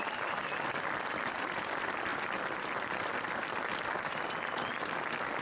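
Large crowd of spectators applauding steadily, a dense patter of many hands clapping.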